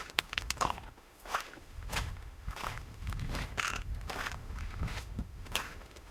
Åre, Sverige - Åreskutan top
Walking downhill on a stony trail. I think we´re on the north side of the mountain top. Going down. Windy. Walking with the clouds. Many people going up and down here, all the time. Even in winter, but then with skis. Good for the balance. Landscape is vast. Norway must be there in the far. A border somewhere. We´re going down. It was a nice tour. Now listening back to a part of that climbing down. I feel the texture of the trail, stones and a little bit muddy here and there. It is many different flowers up here. No fields of flower, but they find their spots. And lichens on the stones and moss in between them. Snow too, in the middle of summer. It´s warm when the wind is not blowing. We´re not far from the gondola lift now. We made it before they close.